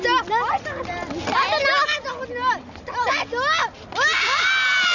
Ulan Bator, children in front of Genghis Khan, recorded by VJ Rhaps